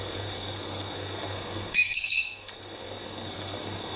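Rosy-faced lovebird giving one short burst of loud, shrill squawking chirps about two seconds in, lasting under a second.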